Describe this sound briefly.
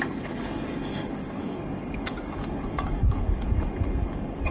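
Light, scattered clicks and taps of a 1/18 scale diecast model car being handled and turned over in the hands.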